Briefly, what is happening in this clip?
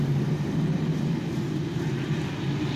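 Pack of dirt modified race cars racing on a dirt oval, engines running hard and rising and falling in pitch as the cars pass and come off the corners.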